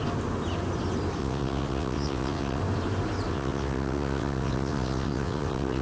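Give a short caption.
Scattered short, high bird chirps over a steady low hum of background noise, with no train yet passing.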